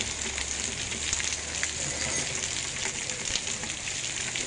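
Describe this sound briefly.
Heavy rain mixed with the last of a hailstorm falling, a steady hiss with many small ticks of drops and pellets striking.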